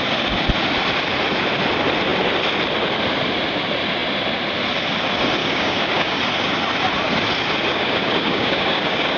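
Ocean surf breaking and washing through the shallows: a steady rushing hiss of water and foam. There is a single thump about half a second in, and a short voice rising in pitch at the very end.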